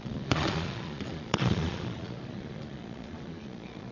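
Two sharp slaps, each with a dull thud, about a second apart: aikido breakfalls as the thrown partner's body and arm strike the tatami mat.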